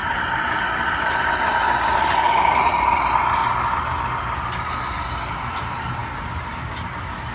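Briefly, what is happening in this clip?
HO scale model freight train running past.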